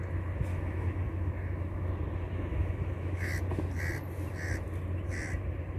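A bird gives five short calls in quick succession, about two-thirds of a second apart, starting about three and a half seconds in, over a steady low rumble.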